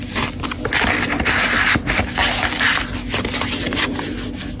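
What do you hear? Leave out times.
Paper rustling and crinkling as the cards and flaps of a handmade paper journal are handled, coming in irregular bursts.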